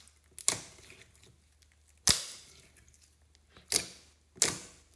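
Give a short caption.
Scissors snipping a foam squishy toy into chunks.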